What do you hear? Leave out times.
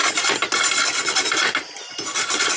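Slag being scraped and chipped off fresh flux-core welds on a steel bracket.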